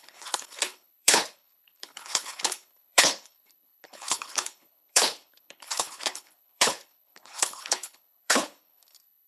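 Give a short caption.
Steambow Stinger M10 repeating crossbow fired in quick succession.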